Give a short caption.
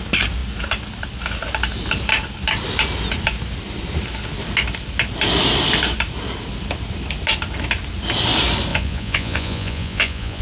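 Irregular light clicks and ticks of a screwdriver being turned to tighten screws in an air rifle's regulator housing, with a couple of brief rustles of handling.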